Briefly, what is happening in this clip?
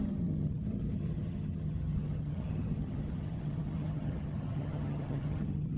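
Jaguar XK's V8 breathing through an aftermarket stainless-steel quad-exit sport exhaust, idling while standing still and blipped in quick revs.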